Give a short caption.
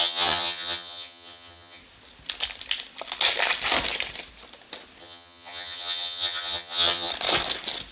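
Foil trading-card pack wrappers (2020 Panini Select Baseball) being torn open and crinkled by hand, one pack after another.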